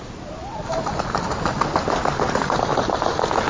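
A group of young swans taking off from the water: wingbeats and feet slapping the surface in a rapid rhythm that starts about half a second in and grows louder.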